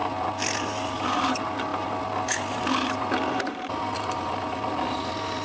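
Bench pillar drill running with a steady motor hum and whine as its small bit drills down through a part held in a jig, with a few short scratchy cutting noises.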